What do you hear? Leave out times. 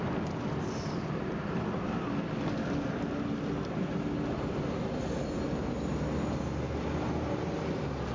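Steady city traffic noise: a continuous road rumble with running vehicle engines.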